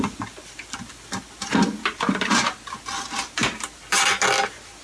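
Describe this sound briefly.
Handling noise of wire being worked through a hole in a plastic bucket and fastened to a rebar rod: light scattered clicks and taps.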